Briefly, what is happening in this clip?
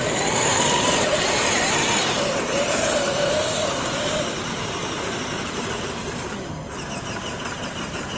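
Electric motor and gear whine of an RC scale crawler truck, rising and falling in pitch in uneven surges with the throttle.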